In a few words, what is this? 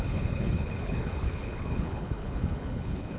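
tram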